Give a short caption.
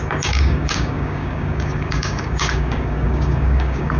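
Jeweller's bench work on a metal pendant.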